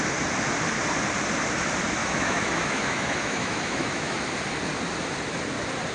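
Steady rushing of water from a muddy forest stream.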